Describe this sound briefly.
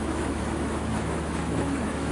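A boat's engine running with a steady low drone, over a constant rushing noise of the hull moving through water and broken ice.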